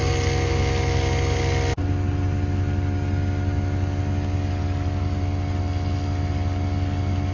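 Portable 12-volt air compressor running with a steady hum, briefly cut off about two seconds in before carrying on.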